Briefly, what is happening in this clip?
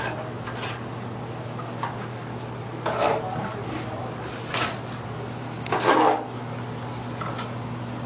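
Hand plastering: a steel trowel scraping lime-and-moulding-plaster mix off a board and working it onto the wall, in irregular scrapes and clacks. A steady low hum runs underneath.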